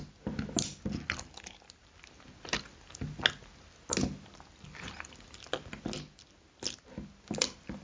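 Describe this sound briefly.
Hands squeezing and kneading wet slime mixed with small beads in a glass dish. First come separate sticky squelches and clicks.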